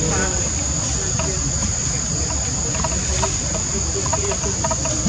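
Forest insects droning steadily at one high pitch, over a low steady rumble of background noise.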